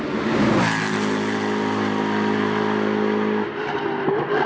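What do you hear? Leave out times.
Race car engine accelerating hard through the gears: its pitch climbs, drops at each upshift and climbs again.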